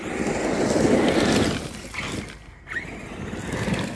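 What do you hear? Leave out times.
Traxxas X-Maxx brushless RC monster truck on 8S power accelerating hard on loose dirt and gravel.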